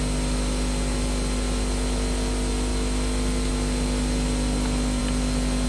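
Steady hiss with a constant low electrical hum and no other sound: the background noise of the recording.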